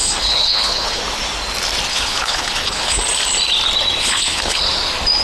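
A thin stream of water trickling from a steel lota into a steel bowl of ground spice powder, soft and low, with a few faint high chirps.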